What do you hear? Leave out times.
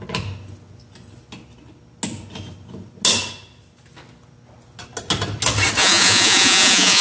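Scattered metal clicks and clanks of snowmobile track studs, backer plates and nuts being handled and pressed through the track with a hand-operated stud clamp.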